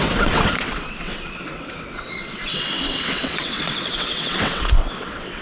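Footsteps swishing through grass and brush, with a few light ticks and a low thump near the end. A small songbird sings a high whistled phrase ending in a fast trill from about two and a half seconds in.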